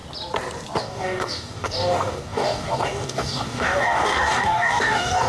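Wooden garden rake scraping and knocking through loose, freshly tilled soil, breaking up clods. A rooster crows for about two seconds near the end.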